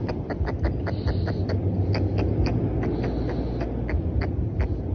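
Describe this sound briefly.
Steady low rumble.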